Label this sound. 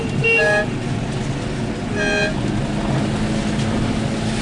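car horn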